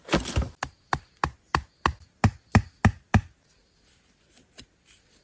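Sharp blows on wood while a trap frame is being built, about ten in a row at roughly three a second, stopping a little past halfway; afterwards only a few faint knocks.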